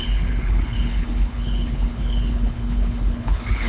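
Outdoor ambience: a steady high-pitched insect drone with a bird giving four short chirps, about one every two-thirds of a second, over a low rumble and a faint steady hum that stops near the end.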